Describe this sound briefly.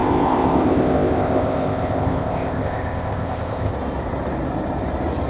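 PBY Catalina amphibian's twin radial engines running as it taxis, a steady low drone.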